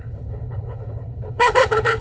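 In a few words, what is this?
marker on balloon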